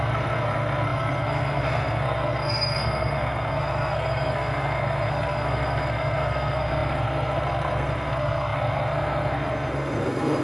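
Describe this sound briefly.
Diesel railcar engine running with a steady hum.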